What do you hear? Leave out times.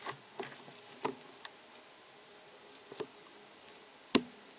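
Light scattered rustles and clicks of a cat shifting and pawing on a carpet.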